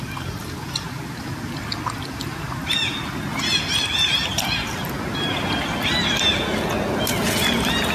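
Short high chirping calls in quick runs of several, starting about two and a half seconds in, over a steady low rumble.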